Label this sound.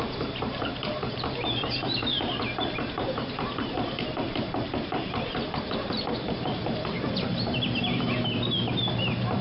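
clicks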